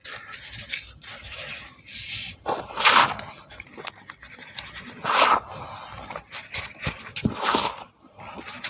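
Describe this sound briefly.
Dry cement powder rubbed by hand and shaken through a plastic sieve.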